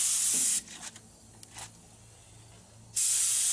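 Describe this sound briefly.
Compressed-air siphon-feed spray gun spraying paint: a loud, steady hiss of air and atomised paint in long passes, with several short breaks where the trigger is let go.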